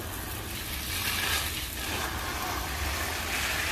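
Water spraying onto potted plants as they are watered, a hiss that swells and fades, over a low steady rumble.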